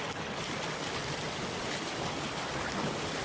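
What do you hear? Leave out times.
Water of a small mountain waterfall rushing and splashing over rocks, close to the microphone.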